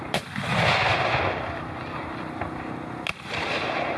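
Two cannon shots from 3-inch ordnance rifles, muzzle-loading field guns firing blank charges. The first comes just after the start and the second about three seconds later. Each is a sharp crack followed by a rolling echo.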